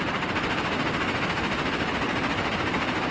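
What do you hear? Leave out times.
Crushed rock pouring onto the steel mesh deck of a vibrating screen, a dense, continuous clatter of stones on steel.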